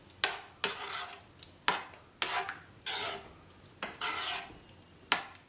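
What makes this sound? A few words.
stirring spoon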